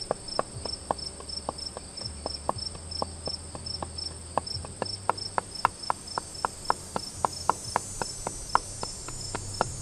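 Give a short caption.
Wooden pestle pounding in a wooden mortar.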